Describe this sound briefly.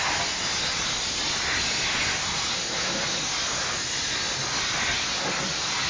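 Diesel steam cleaner spraying a loud, steady jet of steam, an unbroken hiss.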